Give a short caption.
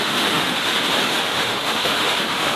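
Woven plastic sacks rustling and crinkling loudly as they are handled and hung up, in surges that come and go.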